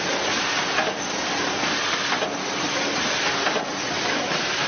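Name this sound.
packing machine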